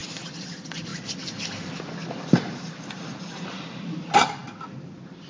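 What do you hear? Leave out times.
Rustling and rubbing from hands working at the altar, with a few light clicks.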